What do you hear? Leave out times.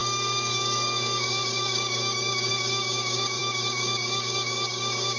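Metal lathe motor running with a steady hum.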